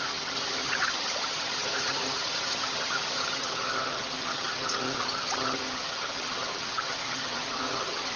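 Kayak paddle strokes: small, faint splashes and drips as the blades dip into calm water, a few scattered times, over a steady hiss and a faint hum of several steady tones that grows slightly stronger in the second half.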